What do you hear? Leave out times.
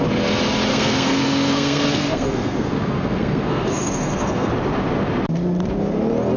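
Engine of a single-turbo Toyota Supra of about 700 wheel horsepower, heard from inside the cabin, its pitch rising again and again as the car accelerates through the gears. Short bursts of high hiss fall between the pulls.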